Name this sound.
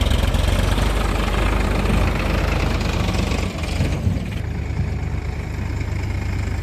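tractor engine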